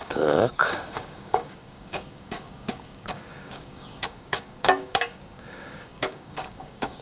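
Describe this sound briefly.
Metal rod stirring and spreading charcoal in a steel mangal: coals clinking and the rod scraping and knocking against the grill in irregular clicks.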